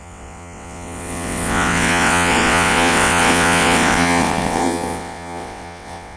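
Koleje Dolnośląskie regional passenger train passing close by at speed: a steady rushing rumble of wheels on rail that builds, is loudest for about three seconds from around two seconds in, then fades.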